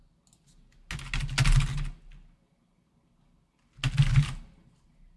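Typing on a computer keyboard in two quick bursts of keystrokes, one about a second in and a shorter one about four seconds in.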